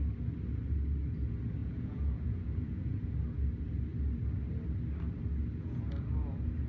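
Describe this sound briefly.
Steady low rumble of laboratory fume-hood ventilation, an even drone with no rhythm or breaks.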